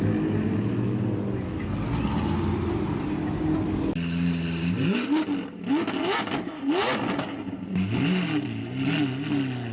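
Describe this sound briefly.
Supercar engines, a McLaren, a Lamborghini Aventador SV and a Ferrari FF among them, revving and accelerating away one after another. The revs climb and drop repeatedly through blips and gear changes, with sudden cuts between cars.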